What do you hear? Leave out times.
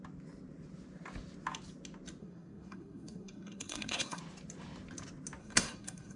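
Irregular light clicks and taps of a small bolt and nut being fed by hand through the mount of a metal mesh oil cooler guard.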